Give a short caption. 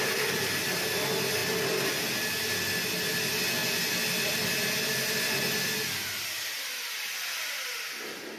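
Corded electric drill running at full speed as it bores a hole up into the ceiling for a downlight, a steady whine with grinding.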